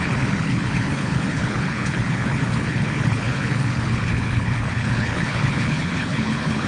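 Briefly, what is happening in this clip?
Contec Omega 450 single-disc floor grinder running steadily as it grinds carpet glue and filler off a mastic-asphalt floor, with a few faint ticks.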